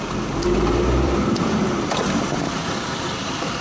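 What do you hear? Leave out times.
Road traffic heard from inside a car in slow town traffic behind a bus: steady engine and road noise with the rumble of nearby heavy vehicles.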